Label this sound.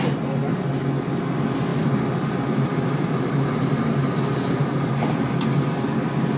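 dishes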